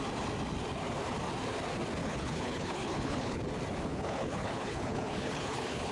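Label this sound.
train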